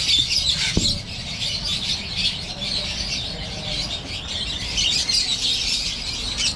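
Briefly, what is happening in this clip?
A large flock of lovebirds chattering and chirping all at once, a dense, unbroken high-pitched twittering.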